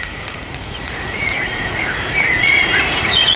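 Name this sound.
birds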